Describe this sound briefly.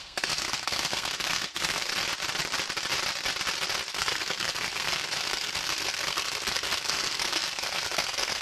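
A conic fountain firework spraying sparks with a steady hiss.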